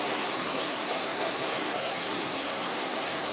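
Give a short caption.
Steady rain falling in a thunderstorm, an even hiss with no thunder clap.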